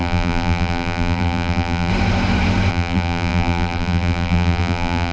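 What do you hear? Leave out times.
Engine and pusher propeller of a weight-shift microlight trike droning steadily in flight, heard from a camera on the wing rigging.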